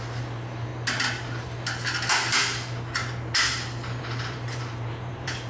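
Flathead screwdriver prying a plastic lampholder bracket out of the sheet-metal channel of a fluorescent light fixture: a series of irregular scrapes, clicks and rattles of metal and plastic, over a steady low hum.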